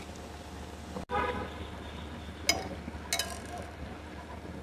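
Metal tongs clinking against a stainless steel frying pan: a sharp ringing clink about two and a half seconds in and another shortly after, over a faint steady background.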